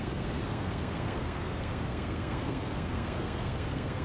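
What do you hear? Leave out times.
Grumman Tiger's four-cylinder Lycoming O-360 engine and propeller running steadily in flight, heard from a camera mounted outside on the tie-down ring, with heavy wind rush over the microphone.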